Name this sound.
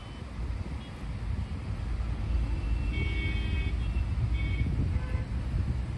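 traffic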